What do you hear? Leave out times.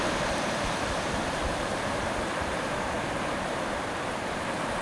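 Surf washing on a shore.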